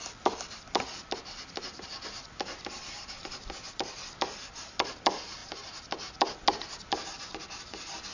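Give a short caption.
Stylus writing on a tablet: light scratchy strokes with irregular sharp taps as words are written out by hand.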